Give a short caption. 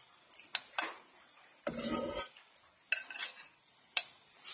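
A metal ladle clinking and scraping against an aluminium pot and a ceramic bowl as soupy curry is ladled from one to the other, with short splashes of broth.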